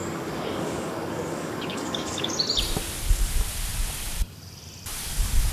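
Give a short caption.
Outdoor ambience with birds chirping and calling on and off.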